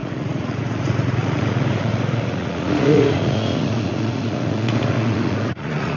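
An engine running steadily, with a brief rise and fall in pitch about three seconds in and a momentary dropout near the end.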